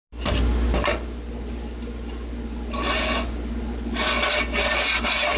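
A plastic Kodak Carousel slide tray being handled on the projector: a click about a second in, then repeated scraping and rubbing of plastic against plastic that grows busier in the second half. A low steady hum runs underneath.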